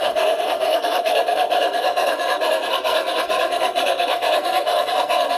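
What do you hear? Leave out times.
Sound system of a Bachmann G-scale Two-Truck Climax steam locomotive model.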